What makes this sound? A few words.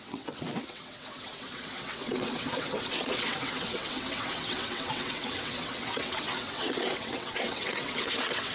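water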